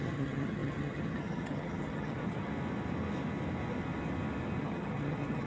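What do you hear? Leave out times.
Jet airliner cabin noise in flight, heard from a window seat: a loud, steady drone of engines and rushing air, with a faint steady high whine over it.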